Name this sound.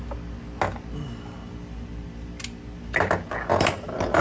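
ratchet wrench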